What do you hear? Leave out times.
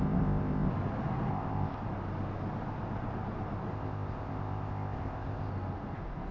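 Isuzu PKG-LR234N2 city bus running, its four-cylinder turbo diesel droning and changing pitch in steps as it pulls away and shifts.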